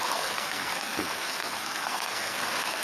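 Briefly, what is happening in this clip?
Light rain falling on the river and on the boat: a steady soft hiss with faint scattered ticks of drops.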